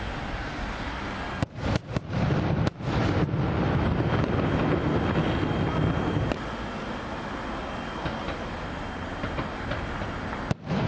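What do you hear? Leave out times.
Aerial fireworks display: a continuous barrage of shells booming and banging.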